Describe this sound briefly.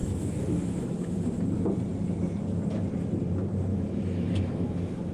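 A steady low mechanical hum, with rustling and knocks from handling close to the microphone now and then.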